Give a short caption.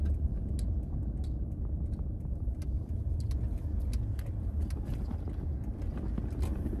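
Vehicle driving on a gravel road, heard from inside the cabin: a steady low rumble of engine and tyres.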